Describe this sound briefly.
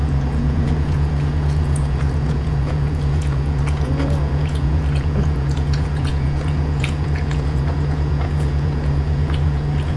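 Two people chewing mouthfuls of burger, with small wet mouth clicks, over a steady low hum.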